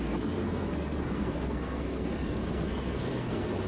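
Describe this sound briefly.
Narrow-gauge Kalka–Shimla toy train running along its curving mountain line, heard from an open coach doorway: a steady, loud rumble and rattle of wheels and coaches on the track.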